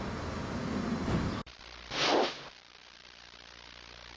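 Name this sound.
whoosh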